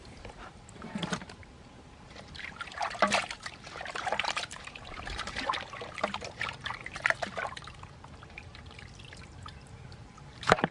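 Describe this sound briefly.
Raw meat being washed by hand in a metal basin of water: irregular sloshing and trickling as the pieces are rubbed and lifted out, with a few sharp knocks against the basin.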